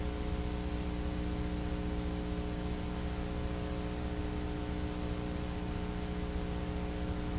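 Steady electrical hum with a layer of hiss, unchanging throughout; no engine or crowd sound is heard.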